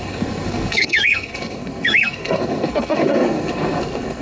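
Emperor penguin chicks whistling: two short, wavering high-pitched calls about one and two seconds in, with fainter lower calls afterwards, over a steady faint hiss.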